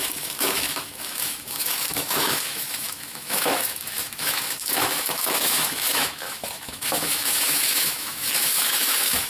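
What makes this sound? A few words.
bubble wrap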